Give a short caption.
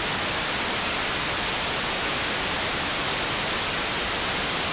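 Loud, steady hiss of white-noise static from the analog FPV video receiver's audio channel on the goggle DVR recording.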